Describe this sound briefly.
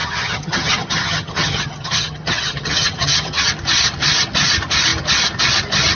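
A hand-cranked ice-shaving machine rasps as its blade scrapes a block of ice, one scrape for each turn of the crank.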